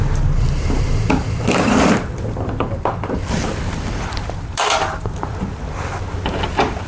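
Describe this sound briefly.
Compact cordless drill with an 8 mm socket running in short spells as it backs out the engine splash shield's bolts, with a few sharp knocks and clicks as the tool and plastic panel are handled.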